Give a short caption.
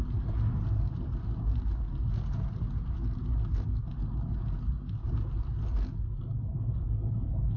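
A car driving at a steady speed on rough, cracked asphalt: a steady low rumble of tyre and road noise, with occasional small knocks from the bumpy surface.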